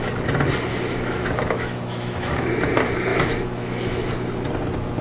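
Light scattered clicks and taps as glued wooden box pieces are handled and a one-handed Quick-Grip bar clamp is set and tightened on them, over a faint steady hum.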